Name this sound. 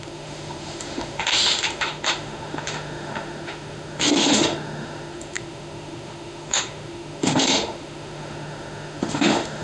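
wooden blocks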